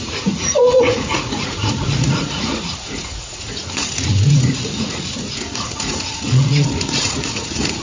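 A dog gives one short, high whine about half a second in, as it waits for food; otherwise only faint low murmurs.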